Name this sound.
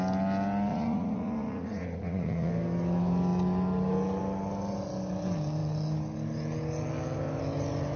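car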